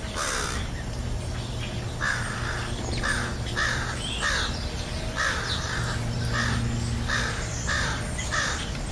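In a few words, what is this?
crow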